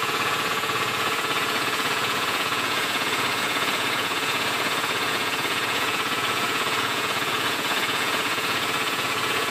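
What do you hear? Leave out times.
Engine of a motorised outrigger boat (bangka) running steadily under way, with no change in speed.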